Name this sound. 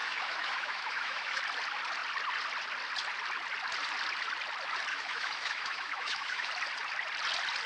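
river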